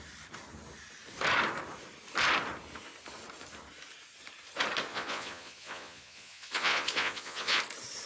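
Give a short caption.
Stiff clear plastic protective film of a diamond painting canvas rustling and crinkling as it is laid back down and pressed flat with a plastic scraper.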